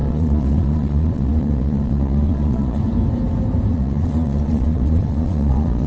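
Steady low rumble of jet engines and rushing air, heard inside an airliner cabin during its descent to land.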